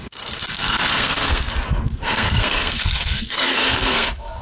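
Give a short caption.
Dry dead leaves and brown conifer needles crackling and rustling as they are crushed and gathered into a tinder bundle in a gloved hand. It comes in several bursts with short pauses.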